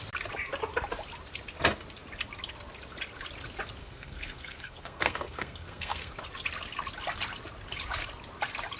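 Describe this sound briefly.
Water splashing and dripping as raw fish heads are rinsed by hand in a plastic basin of water.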